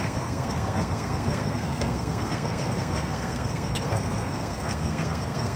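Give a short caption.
Crickets chirping at night in a steady, evenly pulsing high trill, over a constant low background hum.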